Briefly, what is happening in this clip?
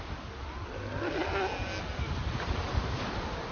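Galápagos sea lions calling at intervals over steady surf.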